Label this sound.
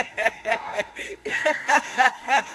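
laughter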